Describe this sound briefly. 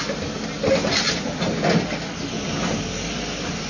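SANY SY215C crawler excavator's diesel engine running steadily as its bucket drags a wrecked car body.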